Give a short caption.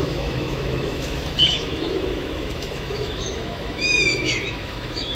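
Birds calling.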